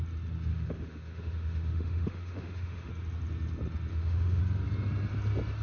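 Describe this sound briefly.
Rock-crawler buggy engine running under load as it climbs over boulders.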